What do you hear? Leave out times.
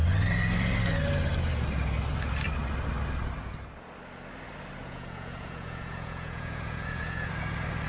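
Triumph Tiger 900 three-cylinder motorcycle engine revving as the bike rides through a shallow creek, its tyres throwing up splashing water.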